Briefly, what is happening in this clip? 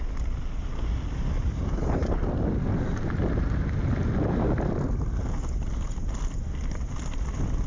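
Wind buffeting the microphone of a bike-mounted action camera on a fast mountain-bike descent, with tyres running over loose gravel. Occasional sharp knocks and rattles from the bike hitting bumps.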